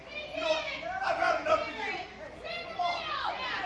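Children in the audience shouting and yelling excitedly, several high voices overlapping, loudest in the second half.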